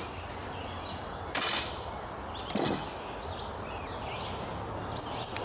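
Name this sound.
bird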